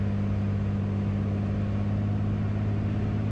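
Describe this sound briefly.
Steady drone of a Beechcraft A36 Bonanza's six-cylinder Continental piston engine and propeller on final approach.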